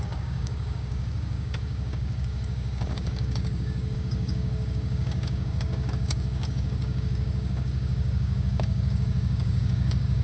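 Steady low engine rumble with a fast, even pulse, growing a little louder near the end, with scattered faint clicks.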